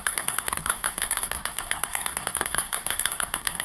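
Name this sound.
falling balls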